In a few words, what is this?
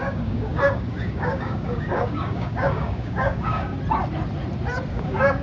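dog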